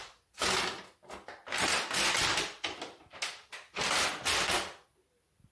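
An irregular run of wooden knocks and clatter, about a dozen over five seconds, from hands working the carved wooden figurines and panels of an old wooden cabinet. It stops about five seconds in.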